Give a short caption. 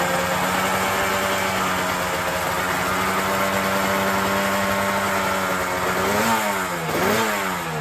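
Suzuki RGV Gamma 500's two-stroke V4 racing engine idling.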